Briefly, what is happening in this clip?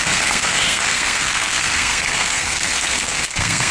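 Heavy rain falling steadily on flooded ground, a constant even hiss.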